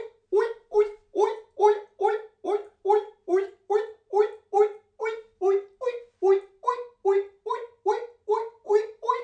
Sound effects > Human sounds and actions
Alien - Cheer 8 Oink
Alien / Weird / Other worldly or fake-culture like applauses. I should have stuck to one kind of either bops or chicks or "ayayayay" rather than making multiple different kinds, the result would have been more convincing. Also only 13 different takes is a little cheesy. I find those applause type things need around 20-30. A series of me recording multiple takes in a medium sized bedroom to fake a crowd. Clapping/talking and more original applause types, at different positions in the room. Recorded with a Rode NT5 XY pair (next to the wall) and a Tascam FR-AV2. Kind of cringe by itself and unprocessed. But with multiple takes mixed it can fake a crowd. You will find most of the takes in the pack.
Alien, alternate, applause, experimental, FR-AV2, individual, indoor, NT5, original, person, Rode, single, solo-crowd, Tascam, weird, XY